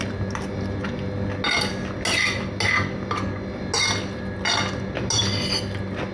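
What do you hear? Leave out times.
Metal fork clinking and scraping against a white ceramic plate while picking up noodles: irregular clusters of sharp clicks over a faint steady hum.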